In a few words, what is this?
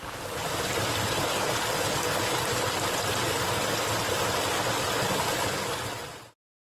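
stream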